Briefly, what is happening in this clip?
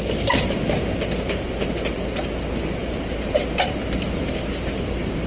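Trials bike hopping on a stone wall: sharp knocks with a brief metallic ring as the tyres land on the stone, coming in three pairs.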